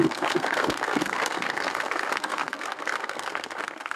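A crowd applauding, many hands clapping together, the applause thinning and fading toward the end.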